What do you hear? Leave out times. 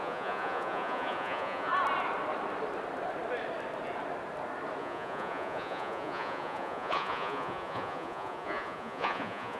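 Badminton rally.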